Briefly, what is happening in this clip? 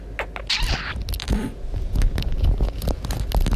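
Handling noise of a small camera sitting on the floor: fingers rubbing, tapping and knocking against it, a busy run of clicks, scratches and low thumps.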